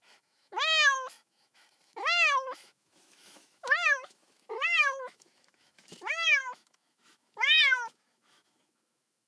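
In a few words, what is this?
cat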